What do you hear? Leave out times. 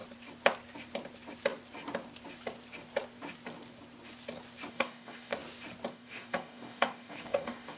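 Hand-held Phillips screwdriver driving screws into the metal seat bracket of an office chair.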